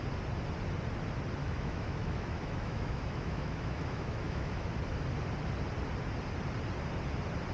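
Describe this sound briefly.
White water of river rapids pouring out below a weir's sluice gates and churning under a bridge: a loud, steady rushing.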